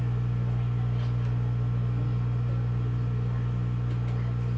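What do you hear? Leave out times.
Hot-air rework station blowing onto a TV mainboard's MCU chip to melt its solder for removal: a steady, constant low hum with a light hiss.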